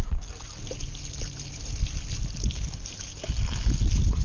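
Garden hose running, water spraying and trickling over fishing rods as a steady hiss, with irregular low rumbling on the microphone that grows louder in the last second.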